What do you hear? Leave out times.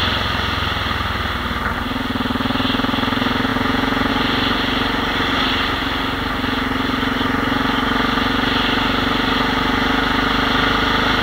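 Vehicle engine running steadily at road speed.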